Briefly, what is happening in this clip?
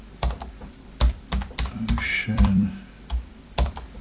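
Typing on a computer keyboard: irregular key clicks, some in quick runs, others spaced out with pauses, as a file path is typed in.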